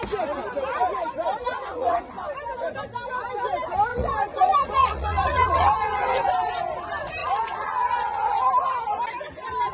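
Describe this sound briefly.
A crowd of voices talking and calling out over one another, with no single speaker standing out.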